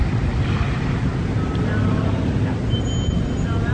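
Outdoor background ambience: a steady low rumble, like distant traffic and wind, with a couple of faint high whistling tones in the second half.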